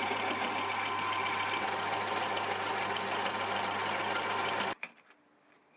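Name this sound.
drill press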